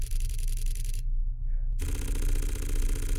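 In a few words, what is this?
camera shutter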